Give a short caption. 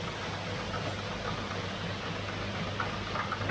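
Wet glass-lens grinding and polishing machines running with a steady motor hum and the wash of water on the spinning wheels.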